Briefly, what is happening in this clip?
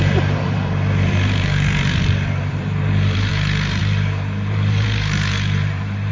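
ATV engine revving and held under throttle as the quad spins donuts and slides on snow-covered ice.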